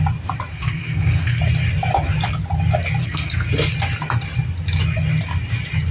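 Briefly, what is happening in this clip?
A husky chewing on electrical wires and small plastic and metal parts: irregular clicks and crunches.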